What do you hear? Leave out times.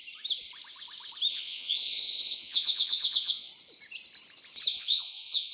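Birdsong: several small birds chirping and trilling rapidly.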